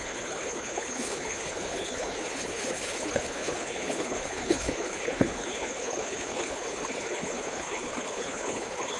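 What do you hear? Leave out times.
Shallow stream running over rocks, a steady rushing trickle.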